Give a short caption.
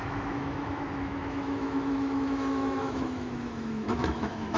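Racing car engines running, their pitch gliding up and down as they speed up and slow down.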